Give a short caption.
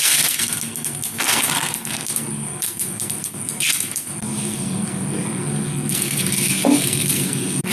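Dried red chillies and spices being dry-roasted and stirred in an aluminium pan.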